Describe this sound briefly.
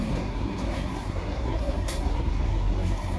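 Passenger lift car travelling down, with a steady low rumble and hum of the ride and a few faint clicks.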